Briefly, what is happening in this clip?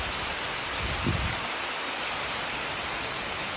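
Heavy typhoon rain pouring steadily, with gusts of wind buffeting the microphone now and then.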